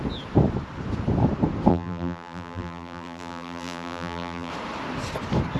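Outdoor wind rumbling and buffeting on an action camera's microphone, with a few low thumps in the first two seconds, then steadier. A short high bird chirp sounds once near the start.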